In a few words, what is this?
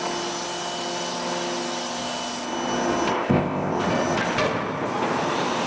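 forging machinery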